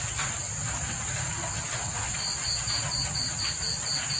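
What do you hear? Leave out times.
Insects chirping: a steady high-pitched trill.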